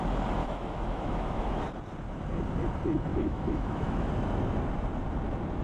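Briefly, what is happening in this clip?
Motorcycle engine running at a steady cruise under heavy rushing wind noise.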